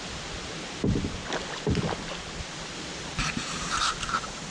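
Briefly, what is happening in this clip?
A kayak being paddled on a flowing stream.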